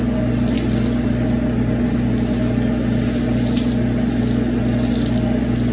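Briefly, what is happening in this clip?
Steady electrical hum of a running kitchen appliance, unchanging throughout, with faint scattered clicks over it.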